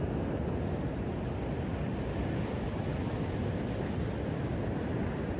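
Surf washing onto a sandy beach, a steady rushing noise of breaking waves.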